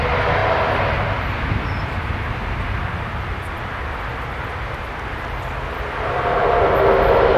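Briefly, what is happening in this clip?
ATR 72-600's twin Pratt & Whitney PW127M turboprops running as the aircraft rolls down the runway, a steady propeller drone over a low rumble. It grows louder.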